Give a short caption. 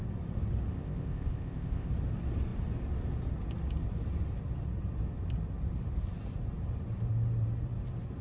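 Ford Transit camper van driving on a snow-packed road: a steady low rumble of engine and road noise, heard from inside the cab.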